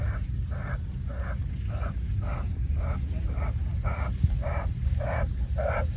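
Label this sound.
lion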